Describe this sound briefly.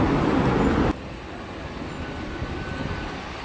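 Jet noise from a Sukhoi Su-30 fighter's twin turbofan engines at high power as it passes low and climbs away.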